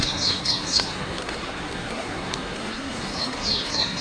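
A songbird singing a quick run of four or so short, falling whistled notes, then another run about three and a half seconds later.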